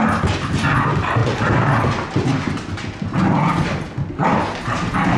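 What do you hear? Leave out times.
Two Cardigan Welsh corgis, an adult and a puppy, play-fighting, with barks and yips.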